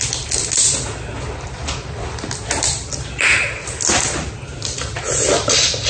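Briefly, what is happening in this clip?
Boiled crawfish being peeled and eaten up close: scattered sharp cracks and clicks of shells broken apart by hand, with wet chewing and finger-licking sounds between them.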